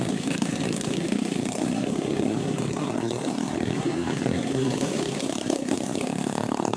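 Engines of several racing ride-on lawn mowers running together as they lap a grass track. Near the end one engine's pitch rises and falls.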